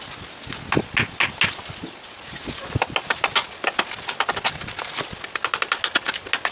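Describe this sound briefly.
Undercut carpenter's hatchet chopping and carving a split stick held upright on a chopping block: sharp knocks of steel into wood. Some strikes come singly and some in quick runs of light taps.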